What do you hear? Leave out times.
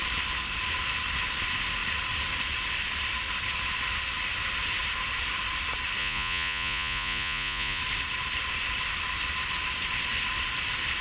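Chevrolet D-Max pickup driving at highway speed, heard from a camera mounted on its outside: a loud, steady rush of wind and road noise with a constant whine.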